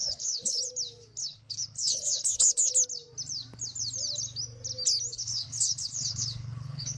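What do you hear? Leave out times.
Mountain white-eyes (pleci montanus) chattering in a busy flock, with fast, high-pitched twittering trills that barely pause.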